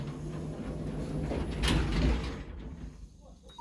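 Stainless-steel sliding doors of a 2004 Stannah passenger lift running open with a low motor hum, with a knock about two seconds in. Near the end a steady beep sounds as a car button is pressed.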